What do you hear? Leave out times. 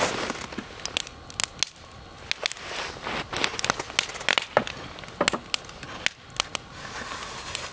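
Wood fire in a fire pit crackling.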